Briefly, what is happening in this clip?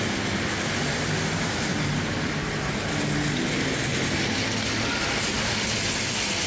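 Shopping mall concourse ambience.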